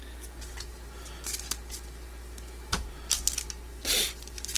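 Yu-Gi-Oh trading cards and foil booster packs being handled on a table: light taps and clicks as cards are set down, a sharper click about three seconds in, and a short crinkle of pack wrapper about four seconds in.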